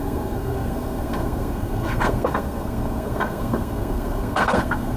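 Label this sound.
knocks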